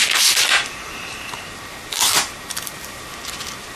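Handling noise of an EPP foam plane and fiberglass strapping tape on a wooden tabletop: a few quick rustles and knocks in the first second as the foam plane is flipped over, then one short scrape about two seconds in and faint ticks as a strip of tape is picked up and put on.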